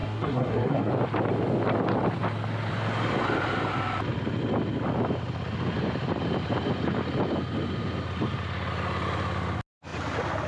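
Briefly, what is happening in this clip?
Ducati Scrambler motorcycle engine running at a steady, low-revving pace on a rough off-road track, with wind buffeting the microphone.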